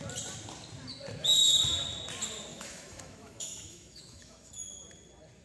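Basketball game in a school gym: a ball dribbling and voices, then a referee's whistle blown once, long and shrill, about one and a half seconds in. It is the loudest sound and stops play. Shorter high squeaks follow, typical of sneakers on the hardwood floor.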